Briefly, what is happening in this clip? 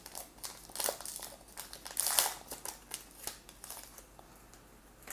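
A trading-card pack wrapper being torn open and crinkled by hand.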